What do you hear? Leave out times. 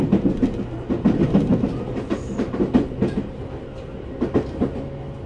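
Tobu 10000 series electric train heard from inside a motor car as it accelerates from a station. The traction motors' whine rises in pitch, and the wheels clack over rail joints more and more often as speed builds.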